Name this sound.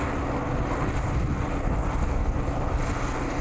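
engine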